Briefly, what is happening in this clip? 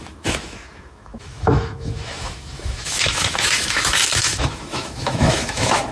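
Rustling and light clicking of things being handled.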